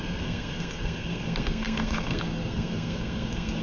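Computer keyboard and mouse clicks while drafting: a quick run of clicks about halfway through and two more near the end.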